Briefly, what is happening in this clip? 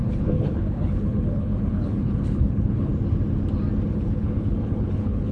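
Passenger train running at speed, heard from inside the carriage.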